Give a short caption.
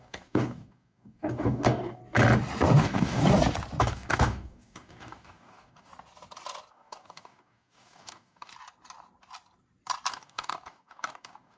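Cardboard toy packaging being opened by hand: an inner box sliding out of its sleeve with long scraping rubs, mixed with knocks and taps.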